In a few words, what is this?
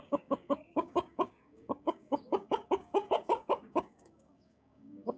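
chicken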